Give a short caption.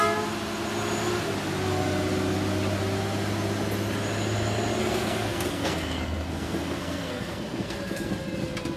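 Trackmobile railcar mover's diesel engine working hard as it moves a cut of covered hopper cars, its pitch shifting.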